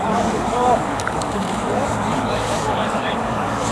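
Distant voices of rugby players and spectators calling out across the pitch, over a steady background noise.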